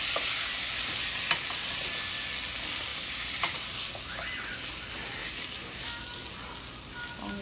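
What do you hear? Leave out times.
Frozen plant-based meat crumbles sizzling in hot olive oil in a stainless steel pot while a spatula stirs them, with irregular scrapes and taps of the spatula against the pot.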